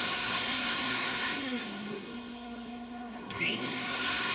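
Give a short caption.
Small electric blade spice grinder running in two pulses.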